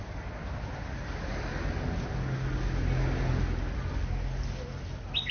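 A red-whiskered bulbul gives one short, high call near the end. Before it, a low engine rumble from a passing vehicle swells and fades away.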